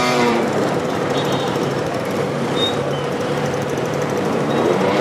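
Ferry's diesel engine running steadily with a rattling throb. Two short pitched sounds that bend in pitch break in, one at the start and one at the end.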